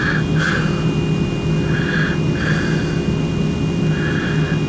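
A steady low hum under soft, short puffs of breath close to the microphone, about six of them at uneven intervals.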